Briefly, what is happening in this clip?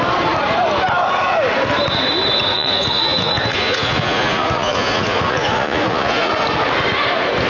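Gymnasium crowd ambience: many voices talking at once in a large hall, with basketballs bouncing on the hardwood floor. A thin high steady tone comes and goes a few times.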